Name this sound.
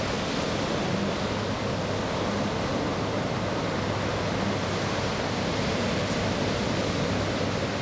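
helicopter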